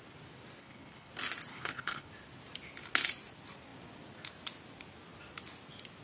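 Small plastic LEGO bricks clicking and clattering as they are handled, picked from a pile and pressed together: a cluster of clicks about one and a half seconds in, the sharpest click near the middle, then a few light single clicks.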